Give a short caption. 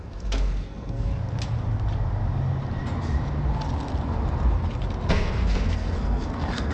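Uneven low rumble of wind buffeting a body-worn camera microphone outdoors, with a few sharp clicks and knocks.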